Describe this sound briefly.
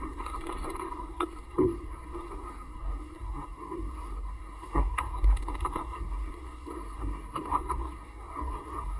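Low rumble of wind on a camera mounted atop a powered parachute's mast, broken by scattered knocks as the mast is jostled while the parachute is packed at its base.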